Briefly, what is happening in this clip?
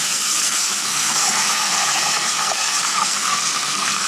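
Battered fish fillet deep-frying in hot oil in a stainless steel pot: a steady sizzle.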